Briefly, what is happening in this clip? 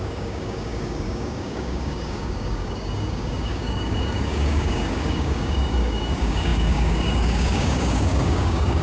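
Hiroden Green Mover LEX low-floor tram pulling away from the stop.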